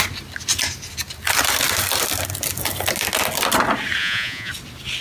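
Duralar plastic film being peeled off a sheet of paper through wet acrylic paint: a couple of light clicks, then about two seconds of dense crackling as the film comes away.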